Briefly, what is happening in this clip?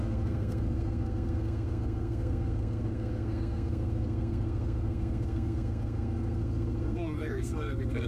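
1990 Chevrolet Corvette's V8 running under way, heard from inside the cabin.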